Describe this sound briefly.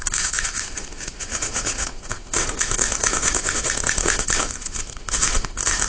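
Sawtooth rake scrubbed rapidly in and out of the keyway of a 14-pin dimple padlock held under tension: fast, dense metallic clicking and scraping of the pick over the pins, with a few brief pauses. The lock does not open.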